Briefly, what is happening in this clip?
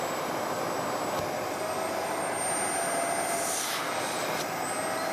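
Parkside PPWD 30 A1 workshop wet/dry vacuum switched on: its motor spins up with a rising whine into a steady, loud suction rush, with the nozzle held shut so the whole system is under full vacuum.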